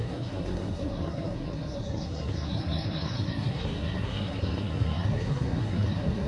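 Outdoor ambience: a steady low rumble, with a small bird's trill of quick high chirps about one and a half seconds in. The trill steps down in pitch and lasts about two seconds.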